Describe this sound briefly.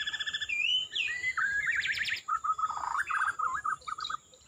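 White-rumped shama singing: bursts of varied, rich whistled phrases and fast trills, broken by short pauses, over a steady high-pitched whine.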